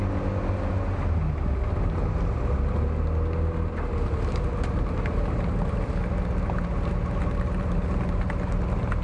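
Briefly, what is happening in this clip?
GAZ-66 truck engine running under load at low speed as the truck crawls through a deep mud rut, its revs rising and falling a few times.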